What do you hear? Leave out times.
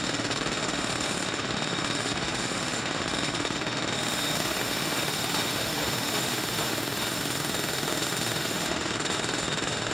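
Engines of two-stroke backpack brush cutters running hard while they cut weeds, a dense fast buzz.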